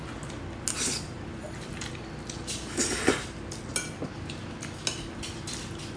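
Close-up eating sounds: a metal fork clinking and scraping in a ceramic bowl of jjajangmyeon noodles, with the noodles being slurped and chewed. There are short scattered sounds, with the loudest cluster about halfway through.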